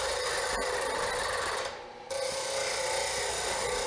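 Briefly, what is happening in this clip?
Wood lathe spinning a wooden duck-call blank while a handheld turning tool cuts it, a steady scraping of steel shaving wood.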